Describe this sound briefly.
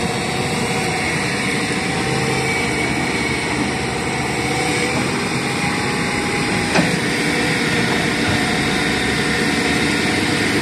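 Hyundai Robex wheeled excavator's diesel engine running steadily as it digs, with a whine that wavers slightly in pitch. A few sharp knocks stand out.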